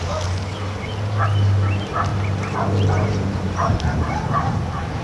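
German Shepherd puppy giving a string of short, high-pitched excited whines and yelps, about two to three a second, while jumping up at his handler in play drive. A low steady hum runs underneath and swells twice.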